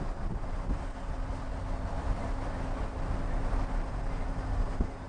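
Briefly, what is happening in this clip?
Express bus driving, its engine and road noise heard from inside the cabin as a steady low rumble.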